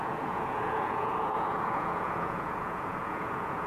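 Highway traffic: steady tyre and engine noise of passing cars and a semi-trailer truck, swelling a little about a second in.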